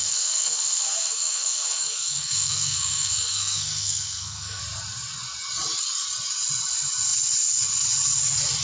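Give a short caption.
Steady hissing of gas at the fridge's evaporator tubing, swelling and fading in strength, over a low hum that drops out now and then, with a few light clicks.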